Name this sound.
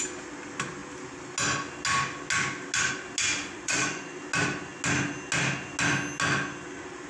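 blacksmith hammering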